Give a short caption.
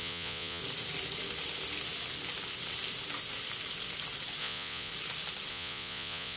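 Whole round scad (galunggong) shallow-frying in hot oil in a pan: a steady sizzle with many small pops and spatters.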